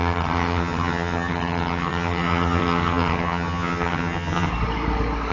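Diesel engine of a pick-and-carry mobile crane running steadily while it handles a large steel pipe, getting a little louder after the middle.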